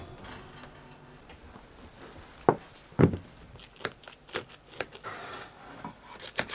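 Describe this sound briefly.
Kitchen clatter.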